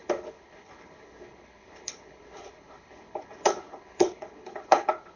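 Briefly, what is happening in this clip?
Screwdriver working the screws on a Mitsubishi inverter's motor terminal block.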